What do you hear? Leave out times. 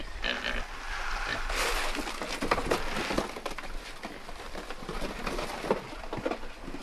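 A group of pigs crowding a feed pan and eating, grunting and squealing throughout.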